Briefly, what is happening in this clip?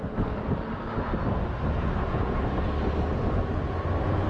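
Riding noise from an electric bike in city traffic: a steady rumble of road and wind on the microphone, with a faint steady whine held underneath.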